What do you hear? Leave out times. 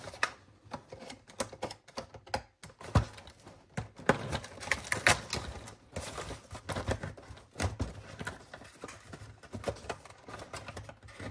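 Close-up handling of a cardboard advent calendar and paper jewellery cards: quick clicks, taps and crinkles of card under fingertips and long fingernails, with card doors being torn open.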